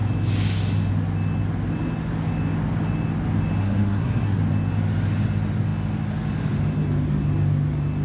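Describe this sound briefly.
A vehicle engine idling steadily.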